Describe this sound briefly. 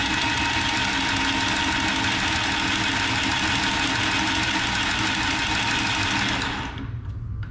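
Milwaukee cordless copper tubing cutter running as it cuts a copper supply pipe.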